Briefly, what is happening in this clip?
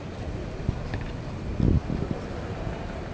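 Swimming pool deck ambience.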